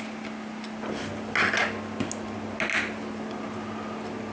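Two short clusters of light clicks and taps, about one and a half and three seconds in, from tweezers and fingertips handling the small parts of an opened smartphone. A faint steady hum lies underneath.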